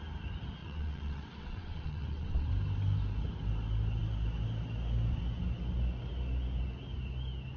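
A low rumble that swells about two and a half seconds in and eases toward the end, with a faint wavering high whine running through it.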